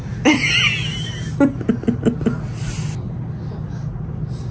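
A person laughing: a sudden high squeal, then a quick run of short chuckles. A brief rustle of fabric follows.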